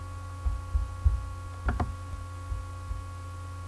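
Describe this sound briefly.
Steady electrical mains hum from the narration recording.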